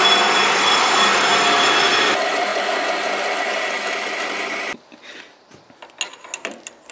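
Colchester Bantam metal lathe running under power, a steady mechanical din with a few steady tones, while a drill bores into the spinning cast iron bar. It cuts off suddenly about four and a half seconds in, leaving a few light metallic clicks and taps.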